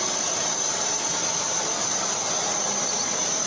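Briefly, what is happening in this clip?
A MAN concrete mixer truck driving by: its diesel engine and road noise make a steady, even rush with a thin high whine held throughout.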